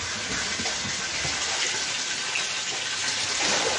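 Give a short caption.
Water gushing and splashing steadily into fish-farming tanks, with a few small knocks.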